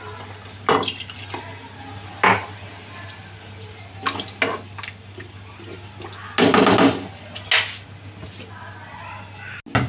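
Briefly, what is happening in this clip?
Beef keema bubbling as it simmers in a pot, over a steady low hum, with a few short louder noises standing out.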